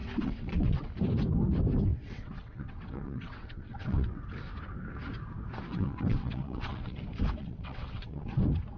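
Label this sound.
footsteps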